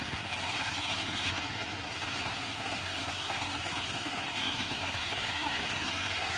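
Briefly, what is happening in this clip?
Homemade sawmill bandsaw running steadily and loud, its band blade sawing acacia planks as they are pushed through.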